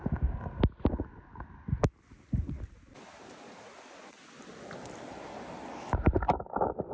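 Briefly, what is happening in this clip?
Rushing stream water and wind on the microphone, with irregular knocks of handling noise, broken by several abrupt cuts.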